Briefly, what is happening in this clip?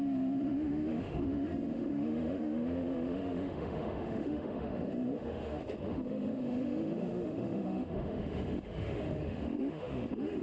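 Yamaha YZ250 two-stroke single-cylinder motocross engine being ridden hard, revving up and dropping back over and over.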